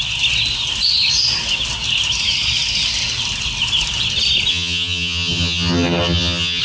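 A large flock of young chicks peeping all together in a constant, dense chorus of high chirps. About five and a half seconds in, a low rumble lasting under a second is the loudest sound.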